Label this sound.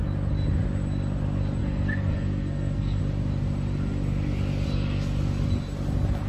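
vehicle engine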